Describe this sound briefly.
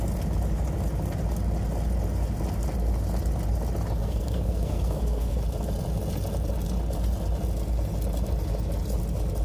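Engine and road noise of the mobile starting-gate car, heard from inside its cabin as it drives along the track: a steady low rumble.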